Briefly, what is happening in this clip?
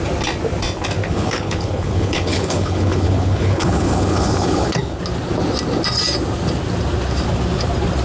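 Irregular small metallic clinks and taps of bolts and nuts being handled and fitted into a metal greenhouse frame post and base plate, over a steady low hum.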